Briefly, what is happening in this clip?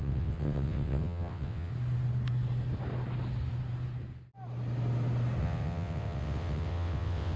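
Motorboat engine running under way, with wind on the microphone and the rush of water.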